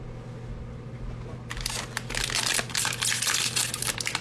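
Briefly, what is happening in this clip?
Plastic wrapper of a 2020 Panini Playoff football card fat pack being torn open and crinkled by hands in nitrile gloves.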